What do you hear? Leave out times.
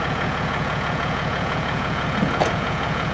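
Isuzu six-wheel dump truck's diesel engine running at a steady idle with the tipper bed raised.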